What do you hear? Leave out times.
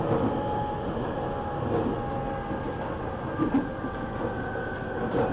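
Original Siemens VVVF inverter and traction motors of a JR East E501 series motor car whining under the floor.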